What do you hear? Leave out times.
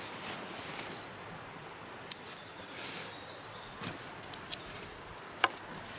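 Footsteps through the woods.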